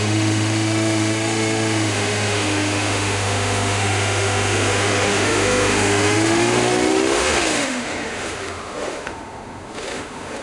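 Single-stage R/C snow blower's impeller motor running at a steady pitch while throwing snow, then winding down with a falling pitch and stopping about seven and a half seconds in. After that only a fainter, wavering whine from the tracked R/C vehicle is left.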